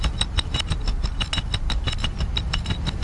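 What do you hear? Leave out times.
Live-looped, granular-processed percussion: a dense stream of fast clicks and clinks with faint ringing tones, over a steady low rumble.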